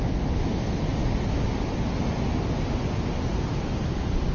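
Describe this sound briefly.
Big ocean surf breaking continuously, a steady low rush of whitewater, with wind buffeting the microphone.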